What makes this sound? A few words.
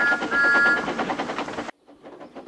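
steam locomotive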